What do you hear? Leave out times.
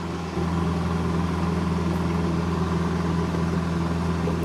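A steady low mechanical hum, like a motor running, that shifts in level a few times.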